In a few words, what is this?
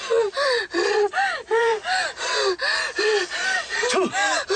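gasping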